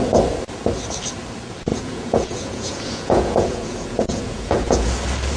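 Marker writing on a whiteboard: a scatter of short taps and strokes, about ten in all, with quiet gaps between.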